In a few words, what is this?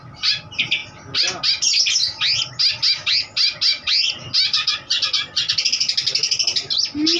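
songbird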